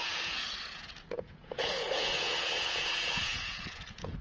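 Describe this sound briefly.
Electric drill/driver spinning out the rear sprocket's 5 mm bolts one after another.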